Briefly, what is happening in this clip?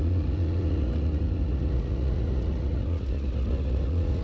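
Big adventure motorcycle engine running steadily on the move.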